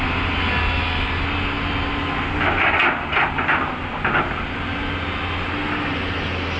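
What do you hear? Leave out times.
JCB crawler excavator working, its diesel engine running steadily with a faint hydraulic whine.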